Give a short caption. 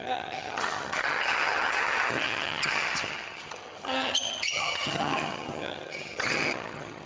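Table tennis rallies: the celluloid ball clicking off rubber bats and bouncing on the table in quick series of sharp clicks, with voices in the background.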